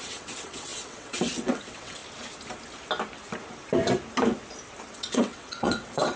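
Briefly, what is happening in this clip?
Metal engine parts knocking and clinking as a small generator engine's crankcase and parts are handled and washed in a plastic tub of water, with splashing.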